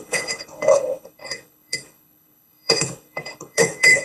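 A metal fork clinking and scraping against the inside of a ceramic mug of mashed orange, in quick bursts of sharp ringing clinks, loudest about four seconds in.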